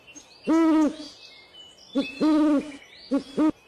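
An owl hooting: five calls, two longer ones and three short ones, each arching slightly up and down in pitch.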